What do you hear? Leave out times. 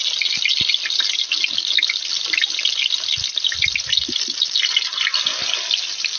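Shol (snakehead) fish steaks hitting hot mustard oil in an iron kadai.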